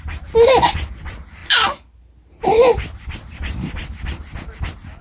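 Baby babbling and squealing in play: three short high-pitched vocal sounds about a second apart, the middle one a sharp squeal and the loudest, over rubbing and handling noise.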